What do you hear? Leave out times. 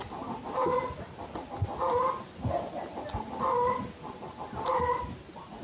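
Close-up eating sounds: a mouthful of rice and egg curry being chewed, with soft low clicks and thuds.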